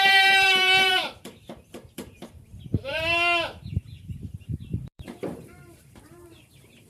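Goats bleating: a loud, long bleat of about a second and a half at the start, a shorter bleat that rises and falls about three seconds in, and fainter bleats around five and a half to six and a half seconds in. Light clicks and knocks come between the calls.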